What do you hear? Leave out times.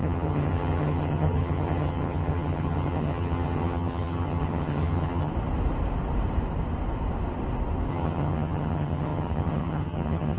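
Steady road noise of a car driving at speed: a continuous deep rumble of tyres and engine.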